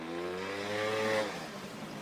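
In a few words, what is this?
quad engine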